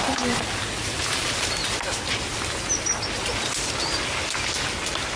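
Red avadavats (strawberry finches) giving thin, high chirps, a couple right at the start and a few more about two and a half seconds in, with several short, sharp ticks scattered between.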